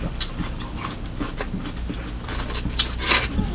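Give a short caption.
Close-up eating sounds of crispy fried chicken wings: soft chewing clicks and crunches.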